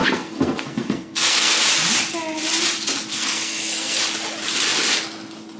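Black tissue paper rustling and crinkling as it is pulled out of a shoebox, for about four seconds from a second in, with a faint steady hum underneath.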